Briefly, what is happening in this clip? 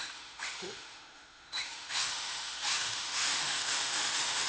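Brushless motor of an HSP Flying Fish 1/10 RC touring car on a bench test: a few clicks with brief high beeps.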